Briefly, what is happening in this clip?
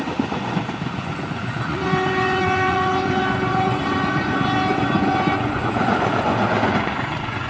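Indonesian GE diesel-electric locomotive's multi-note horn sounding several long blasts, the 'semboyan 35' long-horn warning signal, over the rumble of its engine as it approaches.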